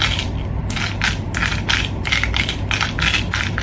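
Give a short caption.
Twist-top spice grinder grinding dried garlic.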